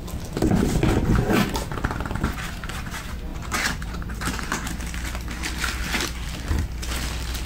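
Cardboard and plastic packaging rustling and crinkling as a box is unpacked by hand, in irregular short rustles and clicks that are loudest about half a second in.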